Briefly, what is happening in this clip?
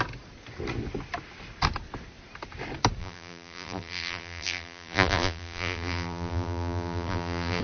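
Sharp plastic clicks and knocks as a small FM-transmitter MP3 player is handled and pushed into a car's cigarette-lighter socket.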